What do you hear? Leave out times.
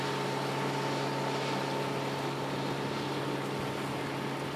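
Outboard boat motor running at a steady speed: a constant hum of unchanging pitch with an even hiss over it.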